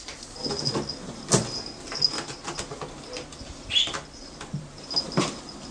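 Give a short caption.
A Maine Coon kitten's paws and claws tapping and scrabbling on a carpeted cat tree and wooden floor as it pounces at a string toy, in scattered knocks. A faint high-pitched chirping comes and goes in the background.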